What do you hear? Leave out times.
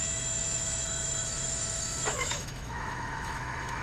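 Wood-Mizer LT35 hydraulic sawmill running with a steady hum.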